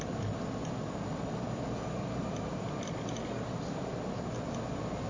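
Steady low hum and hiss of a lit fluorescent light fitting running on its ballast, with a few faint ticks.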